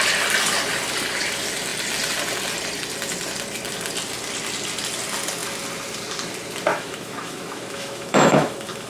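Tap water pouring from a glass half-gallon jar into a turkey roaster full of roasted beef bones, a steady splashing that slowly fades. Near the end there is a single sharp knock.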